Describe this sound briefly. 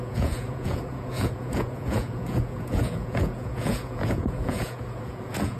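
Pomeranian puppy pawing and scratching at a bed blanket.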